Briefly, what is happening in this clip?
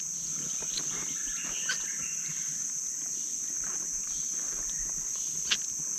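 Insects droning in a steady high pitch from the surrounding vegetation.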